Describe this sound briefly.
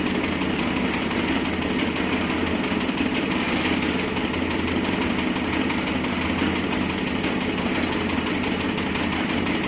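Small stationary engine running steadily at a constant speed on a concrete hoist and mixer rig.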